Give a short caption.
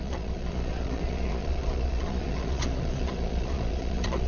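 Steady low machinery hum with scattered small metallic clicks and clinks as the clamp holding a TXV sensing bulb to a freezer evaporator's copper suction line is worked loose with a screwdriver.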